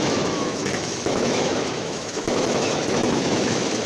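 Fireworks going off at close range: three loud booms, at the start and about 1.1 and 2.3 seconds in, over continuous crackling.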